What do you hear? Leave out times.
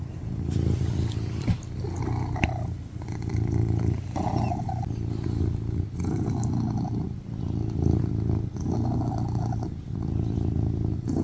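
Domestic cat purring loudly while being stroked.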